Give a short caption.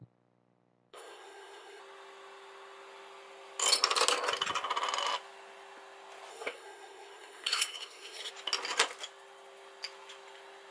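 Delta 3D printer.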